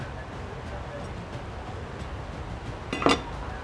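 Chef's knife tapping lightly on a wooden cutting board as basil is chopped, in faint irregular knocks, with one short louder sound a little after three seconds in.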